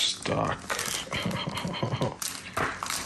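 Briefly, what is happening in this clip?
Thin plastic mailer bag and clear plastic sleeve crinkling and rustling in irregular bursts as a parcel is unwrapped and a folded shirt is slid out.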